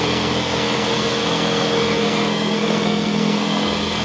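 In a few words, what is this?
jigsaw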